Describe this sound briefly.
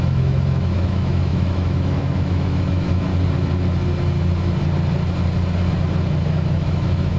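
JET JMD-15 mill/drill's spindle running steadily while an end mill cuts a slot in a cast-iron brake rotor, a loud hum under a hiss of cutting.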